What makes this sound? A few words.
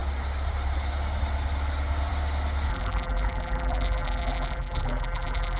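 truck engine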